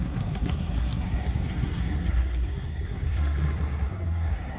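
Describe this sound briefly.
Car engines running in slow traffic, a steady low rumble heard from inside a car with its window open.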